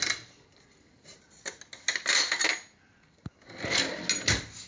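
Metal cutlery clinking and rattling in a wooden drawer tray as it is handled, with a few sharp clacks, in two bouts about a second long each, near the middle and near the end.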